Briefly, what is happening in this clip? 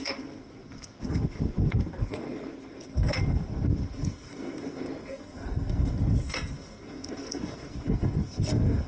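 Thread tap being turned by hand through a spark plug wrench and pipe extension, cutting an 18 mm spark plug thread into the aluminium cylinder head.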